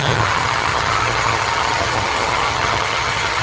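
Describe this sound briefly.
A 1989 Toyota MR2's 4A-GE inline-four, heard at the tailpipes through a new OE-replacement exhaust, idling and free-revved while parked.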